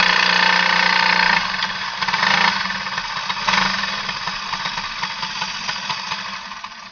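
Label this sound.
kart engine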